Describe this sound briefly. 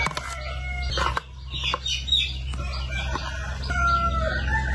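Roosters crowing repeatedly, about four long drawn-out calls overlapping one another, with a few sharp clicks of a spoon scraping food from a plastic bowl.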